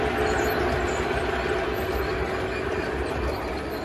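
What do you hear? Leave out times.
Model freight train of container wagons rolling along the layout's track.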